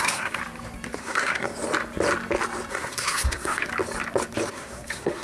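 Washed yellow split peas tipped from a plastic bowl into a pot of hot water, with a brief splash at the start. Scattered light clicks and knocks follow, with one low thump about halfway through and a sharp click near the end.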